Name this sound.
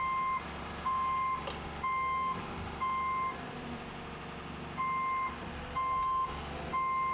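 excavator travel alarm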